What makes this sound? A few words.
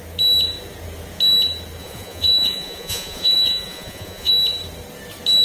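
hair curler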